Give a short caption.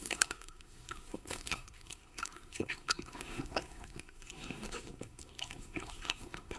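Bubblegum chewed right at a microphone.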